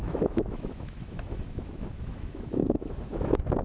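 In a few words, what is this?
wind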